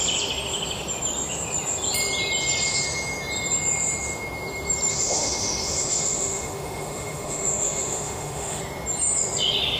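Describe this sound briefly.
Forest ambience of small birds chirping and calling.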